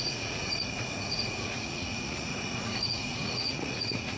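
Crickets chirping in short high chirps of a few pulses each, repeating about every half second with a brief pause partway through, over a faint steady high tone.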